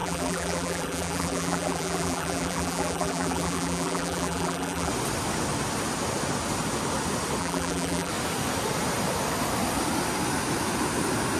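Waterfall: the steady rush of falling water, an even noise that holds at one level throughout.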